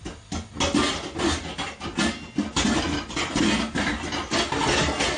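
Dishes, pots and cutlery clattering and clinking at a kitchen sink in quick, irregular knocks, starting about a second in.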